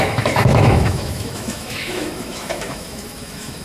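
A quick cluster of knocks and thumps on a wooden stage floor, the heaviest just over half a second in, dying away within about a second; faint room sound follows.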